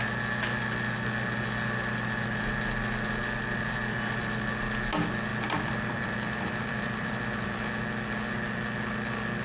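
Hotpoint dishwasher's pump motor running steadily in the drain cycle with the drain solenoid pulled down, pumping the tub water out. It is draining well now that the clogged drain line has been snaked clear. Two light clicks come about five seconds in.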